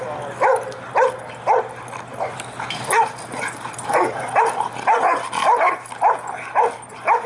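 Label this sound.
dog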